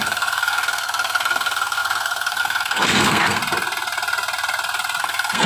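Sonalika DI 47 RX tractor's diesel engine running steadily, with short louder surges at the start, about two and a half seconds in and near the end.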